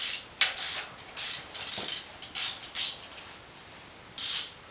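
Socket ratchet wrench clicking in short repeated strokes while a fastener on a dirt bike is worked, with a pause of about a second before the strokes resume.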